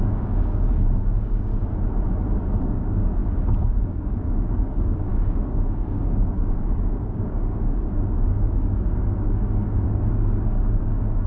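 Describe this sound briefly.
Steady low rumble of a car driving on an asphalt road: tyre and engine noise at cruising speed.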